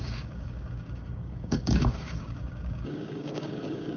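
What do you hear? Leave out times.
Chef's knife chopping onion, garlic and carrot on a wooden cutting board: runs of sharp knocks as the blade strikes the board, a few loud single chops early and quicker, denser runs of chopping later.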